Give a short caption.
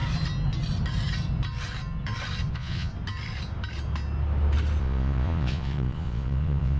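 Metal spatula scraping and clicking against a large flat griddle (tawa), many quick strokes in the first two-thirds, over a steady low rumble.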